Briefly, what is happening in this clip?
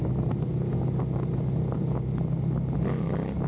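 Motor vehicle engines running steadily, with a few rising and falling revs as vehicles pull away.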